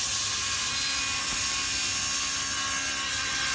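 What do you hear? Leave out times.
Table saw running and cutting through a wooden board.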